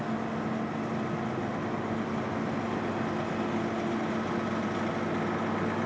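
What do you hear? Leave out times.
Pierce heavy rescue truck's diesel engine idling steadily, a constant hum that grows slightly louder over the course of the sound.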